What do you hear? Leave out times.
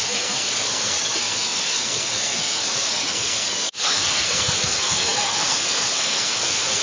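A waterfall pouring down a rock face into a pool.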